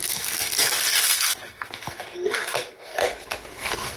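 Packaging rustling and crinkling as a cardboard jigsaw puzzle box is unwrapped and opened by hand, with a sharp tap about three seconds in.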